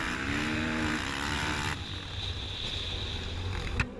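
Dirt bike engine revving up and down while riding, heard through a helmet-mounted camera with rushing noise over it. A single sharp knock about four seconds in, after which the sound drops for a moment.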